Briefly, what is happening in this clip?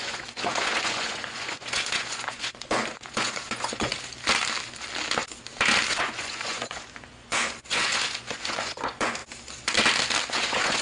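Blocks of pearly gym chalk crushed and crumbled by hand into loose chalk powder: a continuous crunching full of sharp little cracks, with several louder surges as handfuls are squeezed.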